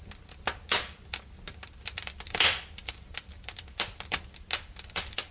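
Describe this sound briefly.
Wood fire in a fireplace crackling: irregular sharp pops and snaps, several close together at times, over a low steady rumble.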